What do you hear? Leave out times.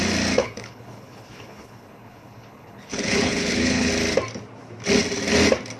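Single-needle lockstitch sewing machine fitted with a gathering foot, stitching along a ruffle strip to gather it. It runs in about a dozen stop-start bursts.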